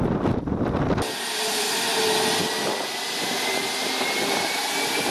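Airbus A320neo jet engines: for about the first second a heavy rumbling buffet of jet blast on the microphone, then a sudden change to the engines' steady hiss with a thin whine that slowly rises in pitch.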